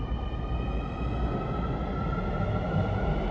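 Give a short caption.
Keio 9000 series electric train pulling away from a station platform: its motors give a whine of several tones that climb in pitch as it gathers speed. A rumble from the train grows louder beneath it.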